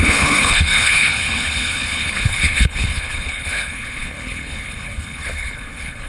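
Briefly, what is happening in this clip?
Off-road motorbike running along a dirt trail, heard from an onboard camera with wind noise on the microphone.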